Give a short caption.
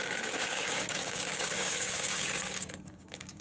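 Hot water and boiled freshwater snails poured from a wok into a plastic colander.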